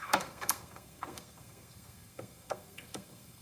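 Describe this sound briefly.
Light clicks and taps of small metal and plastic parts as the bobbin case is worked out of a Janome 2212 sewing machine's hook race.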